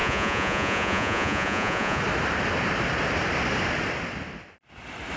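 Water pouring over a concrete dam spillway weir into the basin below, a steady rushing that drops out briefly about four and a half seconds in and then returns.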